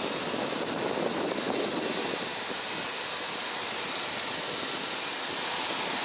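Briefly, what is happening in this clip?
Jet airliner engine noise mixed with wind rumbling on the microphone, first from an Airbus A330 rolling on the runway.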